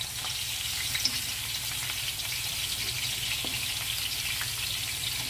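Raw chicken pieces sizzling in hot ghee in a karahi: a steady crackling hiss as the meat starts to fry.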